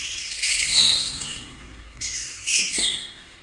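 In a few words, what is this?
lovebird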